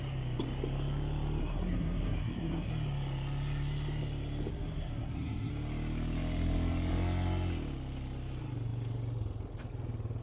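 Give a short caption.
Four-wheeler (ATV) engine running as it is ridden, its pitch rising and falling with the throttle.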